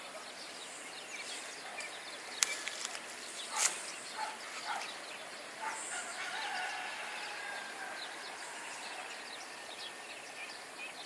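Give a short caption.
Outdoor morning bird calls: many short chirps and calls over a steady background hiss.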